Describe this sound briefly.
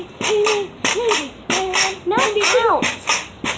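Pogo stick bouncing on concrete.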